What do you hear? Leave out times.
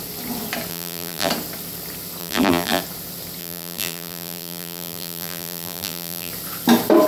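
Oil sizzling steadily as sesame-coated anarsa deep-fry in a kadhai.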